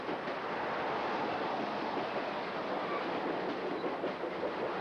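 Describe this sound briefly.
Amtrak passenger train passing.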